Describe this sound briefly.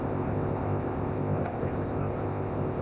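Steady, even rushing of wind and moving water, with no distinct events.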